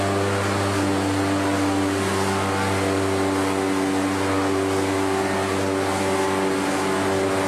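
Corrugated cardboard production line machinery running: a steady mechanical hum with a constant low drone and several held tones above it.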